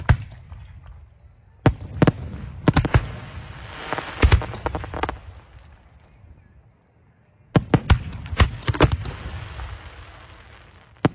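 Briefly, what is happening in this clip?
Fireworks display shells firing from racks of mortar tubes at close range: sharp reports in quick clusters of several, each group trailing off in a fading rushing hiss, with brief lulls between.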